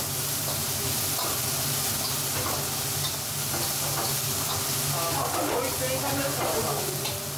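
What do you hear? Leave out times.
Meat and vegetables stir-frying in woks over gas burners: a steady sizzling hiss with frequent clicks and scrapes of chopsticks against the woks.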